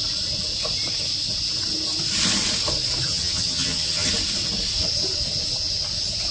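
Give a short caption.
Steady, high, even insect chorus.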